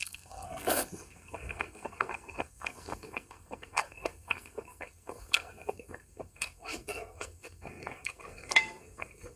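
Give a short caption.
A person chewing and crunching food, a dense run of short crunches and mouth clicks.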